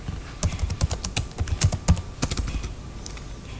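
Typing on a computer keyboard: a run of quick, uneven keystrokes starting about half a second in.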